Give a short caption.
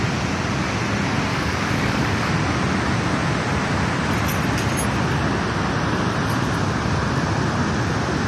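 Montmorency Falls' waterfall.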